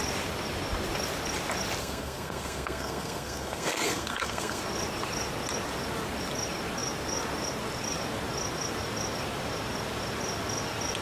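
An insect chirping faintly in a steady run of quick, evenly spaced high-pitched pulses. A brief knock with a rustle comes about three and a half seconds in, followed by a couple of small clicks.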